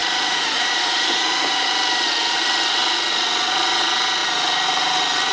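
Electric drill running steadily with a constant motor whine, spinning a homemade mixing rod tipped with a small circular saw blade that churns soaked paper pulp and water in a plastic bucket.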